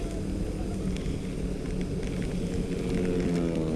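Yamaha Aerox 155 scooter's single-cylinder engine running at road speed, its hum rising in pitch from about two and a half seconds in as it speeds up, under heavy wind noise.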